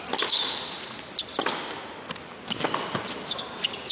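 Tennis rally on an indoor hard court: rackets striking the ball back and forth, with ball bounces between the strokes.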